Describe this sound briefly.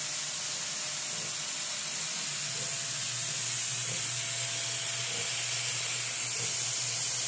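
Steady hiss and hum of a vacuum cleaner sucking air through hoses to drive a homemade wooden vacuum engine, with faint regular clicks from the engine's moving parts.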